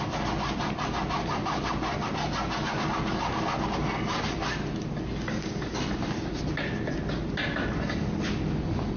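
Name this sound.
paintbrush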